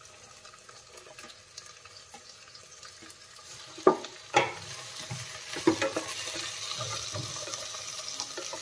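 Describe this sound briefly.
A spoon scrapes chopped vegetables off a plate into a hot pot, with scattered light clicks and taps.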